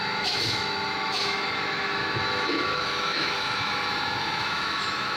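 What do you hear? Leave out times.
Steady hum of workshop machinery.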